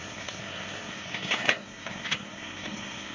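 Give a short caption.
Hot oil in a cast-iron pot sizzling steadily as a wire frying basket is lifted out.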